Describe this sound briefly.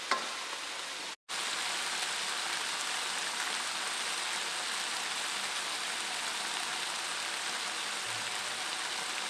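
Broccoli, cauliflower and carrot stir-fry sizzling in a wok over a gas flame, a steady hiss, with a spatula clicking and scraping against the pan a few times as it is stirred.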